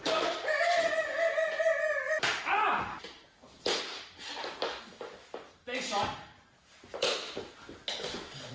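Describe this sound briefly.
Knee hockey on a wooden floor: a busy run of sharp clacks and knocks from mini sticks.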